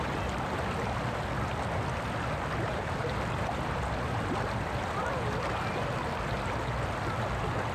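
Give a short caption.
Shallow stream rapids rushing steadily over rocks.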